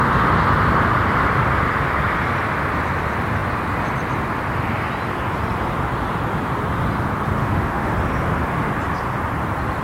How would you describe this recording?
The Drive Moor Place Woodlands Woodlands Avenue Westfield Grandstand Road, Down the hill, down the wind, comes the traffic noise, From nowhere, golden plover lift, a skylark, and then the merlin